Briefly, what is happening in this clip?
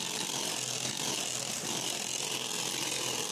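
Electric hand mixer running steadily, its beaters whisking egg-and-sugar sponge cake batter in a plastic bowl.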